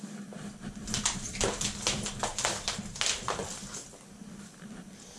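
A heavy rubber-jacketed power cable being coiled by hand: the cable rustles and slaps against itself in a quick run of about a dozen soft strikes, roughly three or four a second, from about a second in to about three and a half seconds in.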